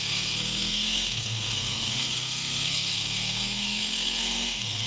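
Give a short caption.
Honda Crossrunner's V4 engine and exhaust being ridden hard, the pitch climbing and dropping again and again as it revs up and shifts through the gears, under a steady high hiss.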